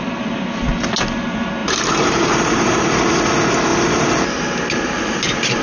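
Jetboil camp stove burner hissing steadily on its gas canister. The hiss comes in suddenly about one and a half seconds in, after a couple of clicks, and drops away suddenly about two and a half seconds later.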